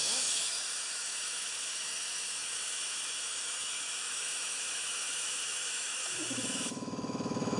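Compressed air hissing steadily out of the tank's drain valve on an electric wheelbarrow air compressor. About six seconds in, the compressor's motor starts up with a rising hum as the new pressure switch cuts it back in on the falling tank pressure, and the hiss stops.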